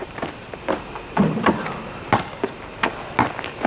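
A basketball bouncing on a paved driveway: a run of irregular sharp knocks about half a second apart, loudest a little past two seconds in.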